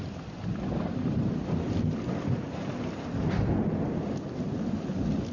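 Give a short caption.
Thunderstorm: rain falling steadily throughout, with two peals of thunder.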